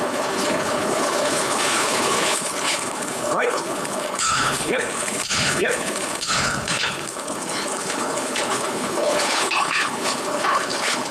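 Hammer blows on a hand punch driving a hole through a red-hot mild steel bar on an anvil, several irregular sharp strikes. Between them, grease on the punch burns on the hot steel with a steady sizzle.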